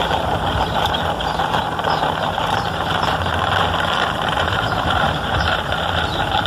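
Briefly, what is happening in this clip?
HO-scale model freight train rolling past on outdoor garden track: a steady rolling rattle of the cars' wheels on the rails, with faint scattered clicks.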